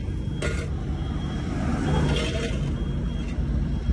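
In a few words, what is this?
shovel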